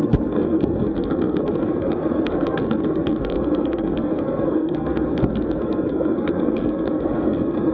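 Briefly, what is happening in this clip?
Road bike in motion: a steady rumble of tyres and wind, broken by frequent sharp knocks and rattles as the bike runs over the road surface.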